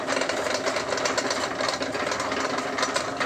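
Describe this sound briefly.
Vertical pellet mill driven by a washing-machine motor through a V-belt and pulley, running with a dense rattling clatter from the drive and roller mechanism.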